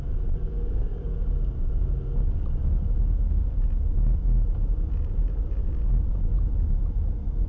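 A car's engine and tyre rumble heard from inside the cabin while driving. An engine hum stands out for the first two seconds or so as the car pulls through the turn, then a steady low road rumble carries on.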